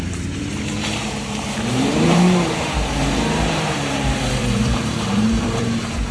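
Off-road Jeep engine revving hard under load: the pitch climbs to a peak about two seconds in, falls away, then rises again near the end.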